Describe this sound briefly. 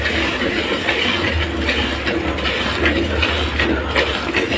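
Hand-milking a cow: jets of milk squirting from the teats into a plastic bucket partly filled with milk, in a quick, steady rhythm.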